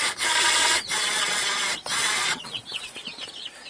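Cordless drill-driver running in four short stop-start bursts as it drives a screw at an angle through a wooden handrail into a wall stud, hard going. After the last burst a run of quick high chirping clicks follows.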